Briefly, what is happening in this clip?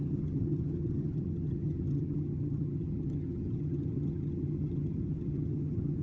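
Steady low cabin rumble of a Boeing 737 jet airliner's engines and airflow on approach, with the wing flaps extended.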